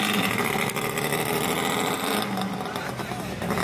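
Suzuki GT380's two-stroke three-cylinder engine running as the motorcycle rides off, loudest in the first second, with a sharp click about a second in. The sound then fades from about two and a half seconds in as the bike moves away.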